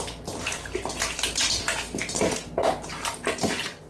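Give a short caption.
Raw chicken wings being mixed by hand in a soy-sauce marinade in a stainless steel bowl, making irregular wet squelches and slaps as the meat is turned and squeezed.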